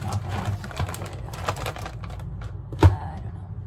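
Food containers and packages being handled and set on a pantry shelf: rustling and light clicks and taps, with one sharper knock about three seconds in as a container is put down.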